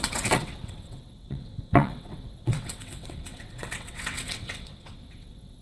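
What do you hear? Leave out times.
Thin clear plastic wrapper crinkling as a small toy bag is pulled open, with three light knocks as small plastic toy pieces are set down on a table.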